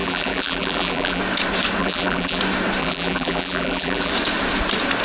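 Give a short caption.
Scissors snipping through paper in many quick, irregular cuts as a paper circle is cut into a spiral strip, over a steady low hum.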